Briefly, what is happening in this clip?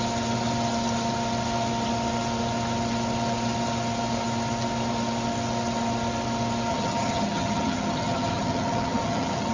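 Chicken pieces deep-frying in a pot of hot oil: a steady sizzle with a constant hum under it.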